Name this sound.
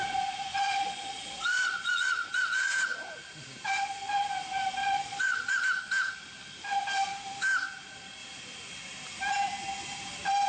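steam locomotive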